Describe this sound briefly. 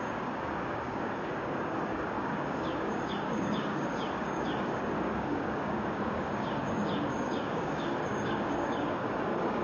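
A small songbird singing three short phrases, each a quick run of high, falling notes, over a steady low rumble of background noise that slowly grows louder.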